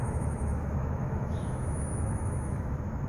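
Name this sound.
hummingbird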